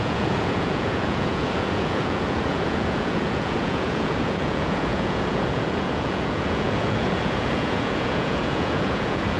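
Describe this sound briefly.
A swollen, fast-flowing river rushing over rapids: a steady, unbroken sound of moving water.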